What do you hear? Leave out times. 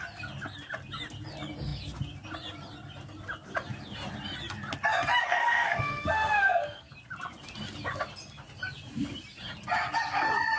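Young chickens clucking and calling in a pen.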